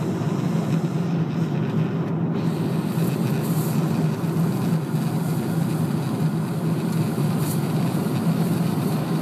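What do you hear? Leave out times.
Steady airliner cabin noise in cruise flight.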